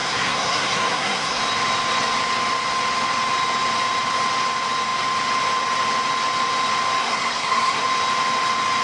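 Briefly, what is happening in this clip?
Colchester metal lathe running up to 1200 RPM.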